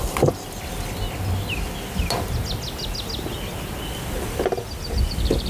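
Outdoor riverbank ambience with a small bird giving quick high trills twice. A few sharp clicks come from the hook and landing net as a bream is handled and unhooked.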